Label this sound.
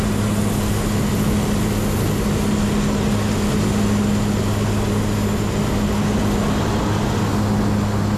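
airplane engine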